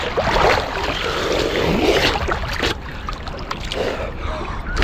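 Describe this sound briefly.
Sea water sloshing and splashing around a camera held at the surface, rising and falling with the small waves.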